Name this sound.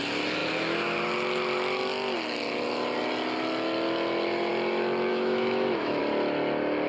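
race car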